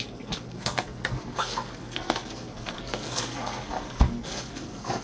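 Gloved hands handling and opening a cardboard trading-card hobby box: scattered rustles, scrapes and small clicks, with one sharp thump about three and a half seconds in as the box is set down on the table.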